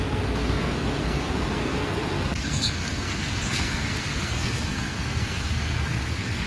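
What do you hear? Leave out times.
A tram running on its rails.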